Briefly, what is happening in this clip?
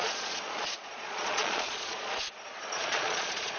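Automatic vertical form-fill-seal sachet packaging machine running, a steady mechanical din with a repeating clatter as its dosing and sealing mechanism cycles.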